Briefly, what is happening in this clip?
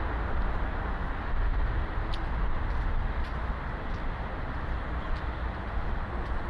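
Steady city street noise, mostly the hum of road traffic, with low engine rumbles from passing vehicles rising and falling.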